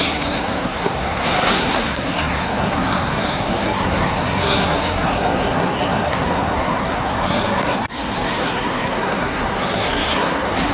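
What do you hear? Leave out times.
Outdoor garden ambience: a steady hiss with short bird chirps now and then.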